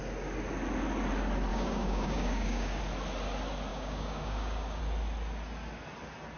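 A car passing on the road, its tyre and engine noise swelling to a peak about one and a half seconds in and then fading away. Low wind rumble on the microphone underneath.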